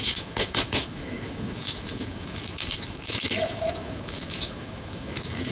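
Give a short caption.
Crinkly plastic candy wrapper being handled and torn open by hand, in irregular crackling bursts with quiet pauses between.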